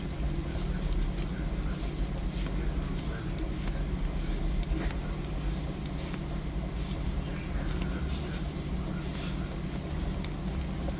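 Knitting needles clicking lightly and irregularly as a row of purl stitches is worked, over a steady low hum.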